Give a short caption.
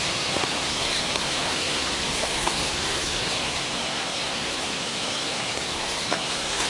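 Small fire of damp twigs burning with a steady crackle and hiss.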